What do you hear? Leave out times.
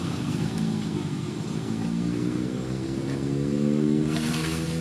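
Engine of a motor vehicle running off-screen.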